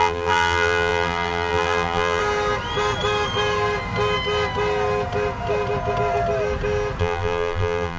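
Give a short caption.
Several vehicle horns honking at once, heard from inside a car. A two-note car horn sounds almost without pause, broken by short gaps, while other horns at higher pitches come and go.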